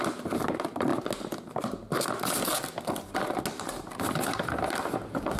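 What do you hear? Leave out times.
Glossy plastic blind bag crinkling as it is torn open and handled, with irregular crackles and clicks as the toy parts are shaken out.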